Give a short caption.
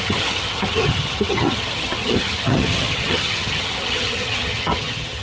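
Onion, tomato and green-chilli masala frying in ghee in a metal karahi, sizzling steadily while a metal spatula stirs and scrapes through it, with sharp clinks of the spatula against the pan several times. The masala is starting to stick to the bottom of the pan.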